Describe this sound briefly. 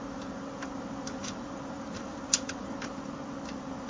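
Small sharp clicks and taps of a blower fan being fitted by hand into a steel computer case.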